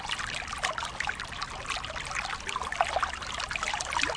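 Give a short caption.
A small stream of water trickling over a mossy rock and splashing into a shallow pool, steady and unbroken.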